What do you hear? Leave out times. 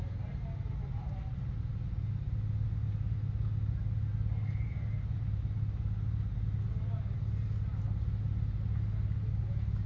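Heavy-haulage transporter's diesel engine running steadily with a deep, even drone as the multi-axle abnormal load moves slowly past.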